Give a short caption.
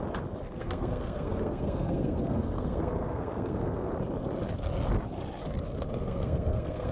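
Skateboard wheels rolling steadily over concrete sidewalk, a continuous rumbling roll with a few sharp clicks along the way.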